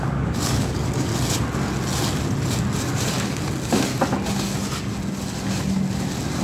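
Plastic bags and paper rustling and crinkling in repeated bursts as rubbish is rummaged through in a steel drum with a litter grabber, with a couple of light clicks about halfway. A faint steady hum runs underneath from about halfway on.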